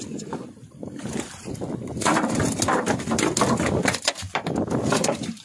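Wind buffeting the microphone over sea noise aboard a small open fishing boat. From about two seconds in there is a dense run of knocks and slaps.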